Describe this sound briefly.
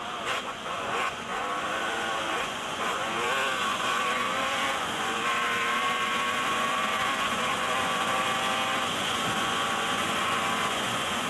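Dirt bike engine at full throttle, its pitch rising through each gear and dropping back at each shift.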